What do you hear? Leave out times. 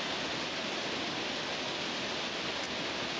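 Fast, turbulent river rapids rushing steadily.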